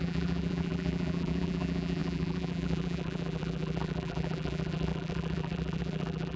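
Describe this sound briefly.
Buell 1125R's 1125 cc V-twin running through an FMF Apex exhaust: it idles steadily.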